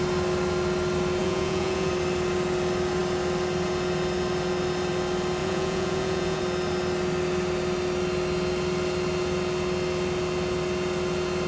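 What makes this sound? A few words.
deicer truck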